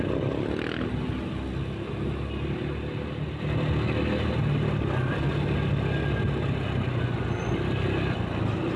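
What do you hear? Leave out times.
Motorcycle engine running steadily while riding along a road, with wind and road noise and other traffic around.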